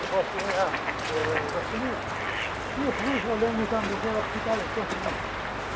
ул. Ригачина, Петрозаводск, Респ. Карелия, Россия - On the bridge over the Lososinka river
On the bridge over the Lososinka river, not far from the place where it flows into lake Onega. You can hear the water gurgling, the ice crunching, the ducks quacking, the conversation of men who pass by.